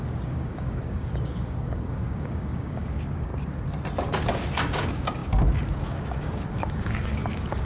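Keys jangling and a door handle clicking as someone lets themselves in through a front door: a run of light metallic clicks and jingles, with a soft thump about five and a half seconds in.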